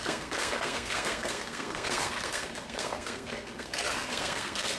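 Plastic zip-top freezer bag rustling and crinkling in quick scratchy bursts as it is handled and sealed.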